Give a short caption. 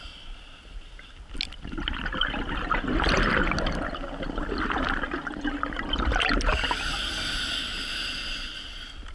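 A scuba diver breathing through a regulator underwater.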